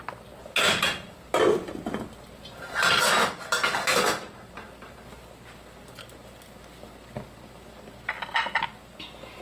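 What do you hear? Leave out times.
Enamelware pot and lid clattering as the lid is set on the soup pot: a few clinks and scrapes.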